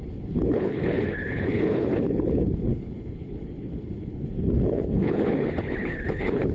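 Wind buffeting the microphone of a camera carried on a paraglider in flight: a loud, deep rumble that gusts stronger and weaker, easing for a couple of seconds midway.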